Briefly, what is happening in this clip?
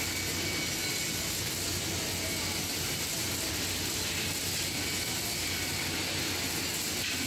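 Steady steel-fabrication shop noise: a low, constant electrical hum under a dense hiss.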